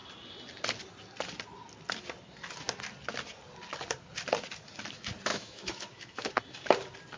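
Footsteps on concrete stairs: faint, irregular taps and knocks about two a second, the loudest about six and a half seconds in.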